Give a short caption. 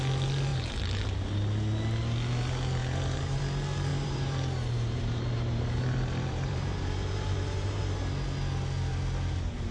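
Side-by-side UTV engine running as the vehicle drives over sand dunes, its pitch rising and falling with the throttle.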